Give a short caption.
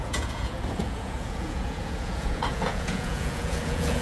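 Steady low rumble of street traffic.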